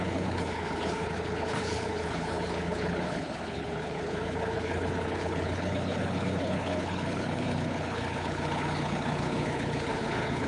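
Linde forklift's engine running steadily as the truck drives and turns with a loaded pallet; the engine note dips briefly about three and a half seconds in. A short, loud gliding sound comes right at the start.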